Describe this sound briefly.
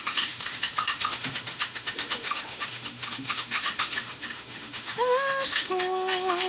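Whole fish sizzling and spitting on an electric grill pan: a dense run of fine crackles.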